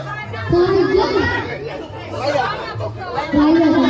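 People talking and chattering together, with a woman's voice over a microphone standing out about a second in and again near the end.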